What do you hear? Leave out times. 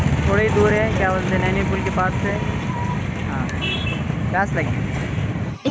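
Steady rumble of road traffic, motorcycles and cars passing close by, under a man talking.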